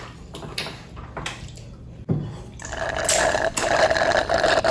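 Wet, sticky eating sounds of okra soup and amala being scooped and slurped. Soft clicks come first, then a thump a little past two seconds in, and from about three seconds in a louder, steady, wet sound.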